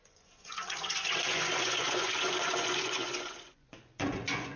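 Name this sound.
pouring water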